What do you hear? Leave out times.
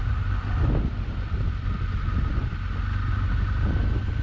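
Motorcycle riding: the engine runs steadily under a low rush of wind on the on-board microphone.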